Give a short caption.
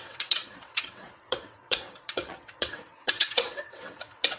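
Wooden rolling pin rolling out lavash dough on a floured board.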